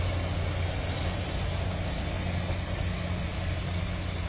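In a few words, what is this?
vehicle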